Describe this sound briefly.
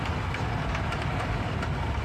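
HO scale model freight train rolling slowly past, its cars' small metal wheels clicking over the track joints at an uneven rate over a faint low rumble.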